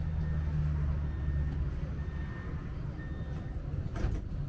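Steady low rumble inside a tram, heavier in the first couple of seconds, with faint short high beeps now and then and a single sharp knock about four seconds in.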